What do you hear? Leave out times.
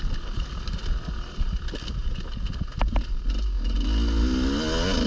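Enduro motorcycle engine on the move, revs climbing and dropping again and again as the rider works the throttle and gears over trail terrain, with occasional knocks and clatter.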